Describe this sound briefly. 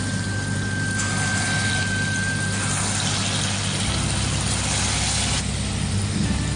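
Palm-fruit batter fritters (taler bora) sizzling steadily as they deep-fry in hot oil, over a steady low hum.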